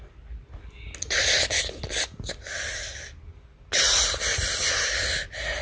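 Breathy hissing, like a person's breaths close to the microphone: three bursts, the last and loudest lasting about a second and a half.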